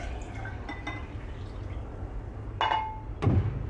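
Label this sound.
pouring water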